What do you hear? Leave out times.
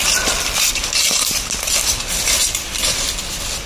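Dry leaf litter crackling and rustling under footsteps, with scattered sharp clicks and snaps.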